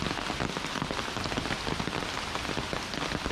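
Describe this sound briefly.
Heavy rain falling, a dense, steady patter of drops.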